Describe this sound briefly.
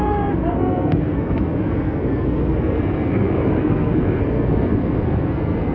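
City street traffic noise: a steady rumble of passing vehicles that never drops out.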